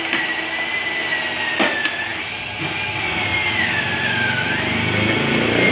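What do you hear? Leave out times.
Electric stand fan's motor running on test after repair of its dead motor: a steady high whine whose pitch sags and recovers several times, with a few sharp clicks.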